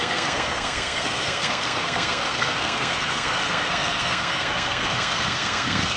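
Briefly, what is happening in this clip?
All-iron wheeled welding table with a steel grating top being pushed along, its iron wheels grinding over gravel and the grating rattling steadily.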